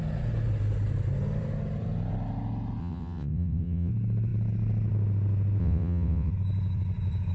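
Ultra4 race car's engine running loud as the car pulls in, its note rising and falling over the first two seconds. About three seconds in the sound breaks off suddenly into a steady deep engine drone.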